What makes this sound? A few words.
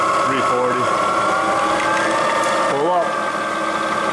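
milling machine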